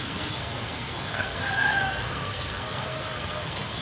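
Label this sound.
rooster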